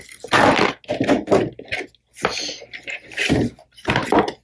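A plastic zip pouch and picture books being handled at a bookshelf: irregular rustles and knocks as a child pulls the pouch out from between the books, the sharpest knock about four seconds in.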